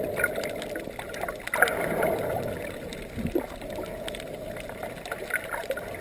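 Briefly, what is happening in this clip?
Muffled underwater sound from a camera held below the surface: water sloshing and gurgling around it.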